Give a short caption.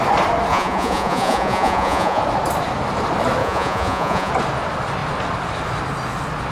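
Electric tram pulling away from a stop.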